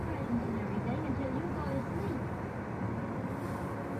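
Steady low rumble of a car's engine and tyres heard from inside the cabin while driving slowly over snow, with a voice from the car radio over it through the first half.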